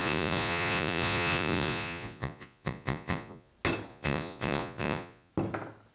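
A cordless drill runs steadily for about two and a half seconds, then about a dozen sharp hammer taps on wood follow in quick, uneven succession as small nails are driven to join the nest box's boards.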